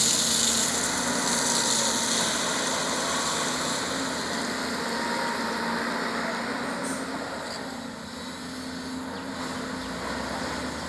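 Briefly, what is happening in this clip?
Volvo EC210B crawler excavator working, its diesel engine running steadily with a droning hum.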